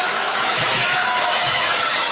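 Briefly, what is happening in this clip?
Basketball being dribbled on a hardwood court during live play, over a steady murmur of the arena crowd.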